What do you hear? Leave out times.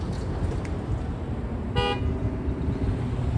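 Road traffic.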